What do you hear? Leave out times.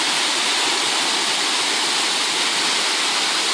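Multi-tiered waterfall pouring down rock ledges into a foaming pool: a steady, loud rush of falling water.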